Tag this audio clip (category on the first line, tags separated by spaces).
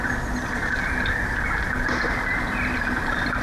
Soundscapes > Nature
alice-holt-forest artistic-intervention data-to-sound Dendrophone field-recording modified-soundscape natural-soundscape nature phenological-recording raspberry-pi sound-installation soundscape weather-data